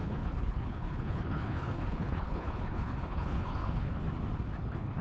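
Steady wind and road noise from riding a Yamaha NMAX 155 scooter at an even pace, a continuous low rumble.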